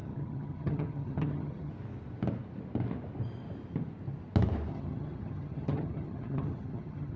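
Aerial fireworks shells bursting in a string of booms, roughly one a second, the loudest about four and a half seconds in.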